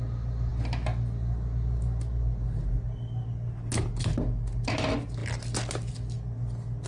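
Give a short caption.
Hands handling a shrink-wrapped cardboard box: scattered clicks, taps and crinkles as the plastic wrap is worked off, over a steady low hum.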